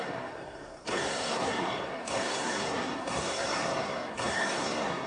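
Rapid rifle fire from an AR-10 in .308 with a muzzle brake: five shots about one a second, the first sounding about a second in. Each shot is followed by a long ringing decay from a struck steel target.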